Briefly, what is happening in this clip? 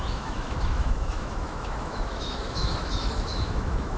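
Outdoor lakeside ambience: a low rumble of wind on the microphone.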